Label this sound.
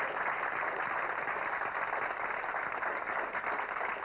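applause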